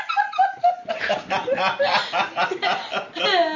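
A woman and a child laughing, a run of quick short laughs with a falling laugh near the end.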